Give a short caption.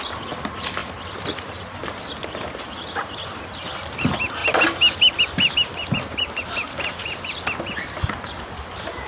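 Muscovy ducklings feeding at a plastic feeder.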